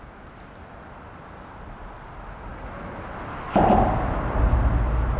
Garrison, NY, USA - Under the Route 9D Bridge
Sounds of traffic under the Route 9D bridge.